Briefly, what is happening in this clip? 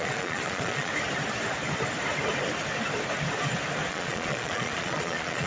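Diesel-powered corn sheller running steadily under load while dried corn cobs are fed into it. The engine's steady drone is mixed with a dense, irregular rattle of cobs and kernels inside the shelling drum.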